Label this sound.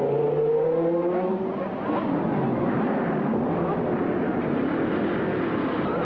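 race car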